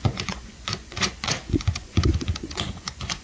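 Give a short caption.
Bare red-stem mechanical keyboard switches, keycaps off, pressed and flicked rapidly by finger: a quick, irregular run of plastic clacks.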